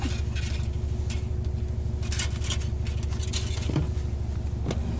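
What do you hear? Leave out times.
Car engine idling, a steady low hum heard from inside the cabin, with scattered clicks and rustling as someone shifts about in the seat.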